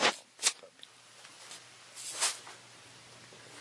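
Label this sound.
dog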